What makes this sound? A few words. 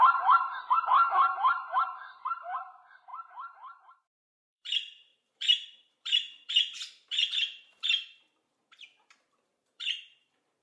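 zebra, budgerigar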